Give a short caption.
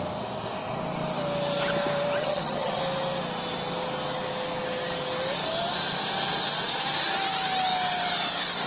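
Electric ducted fan of a Freewing JAS-39 Gripen RC jet model (9-blade 80 mm fan on an inrunner motor), a high-pitched jet-like whine.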